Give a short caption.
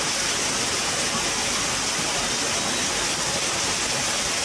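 Steady, even rushing of water, unchanging throughout.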